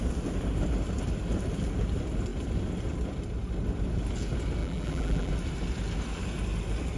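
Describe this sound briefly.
Wind buffeting the phone's microphone, a steady low rumble throughout.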